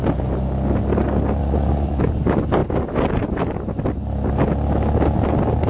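MGA's four-cylinder engine running under way in the open cockpit, easing briefly about halfway through, with wind buffeting the microphone.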